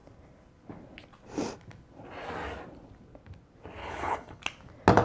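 Rotary cutter drawn along a quilting ruler, slicing through layers of cotton fabric on a cutting mat: three cutting strokes, the middle one the longest, followed by a couple of sharp knocks near the end.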